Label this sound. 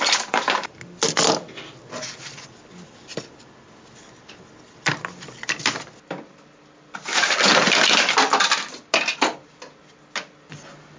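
cardboard handling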